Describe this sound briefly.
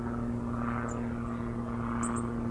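A steady engine drone from an aircraft.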